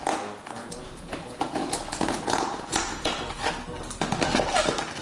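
Cardboard box being opened by hand: its top flap pried and pulled open, giving a string of irregular small clicks, scrapes and tearing sounds.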